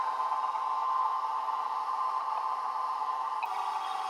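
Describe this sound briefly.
KitchenAid Professional 600 stand mixer running steadily, its wire whisk beating a runny egg, butter and sugar batter in the steel bowl.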